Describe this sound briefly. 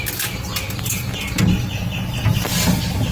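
Refrigerator running with a steady compressor hum and a faint trickling of refrigerant inside the evaporator, with a few light knocks from handling.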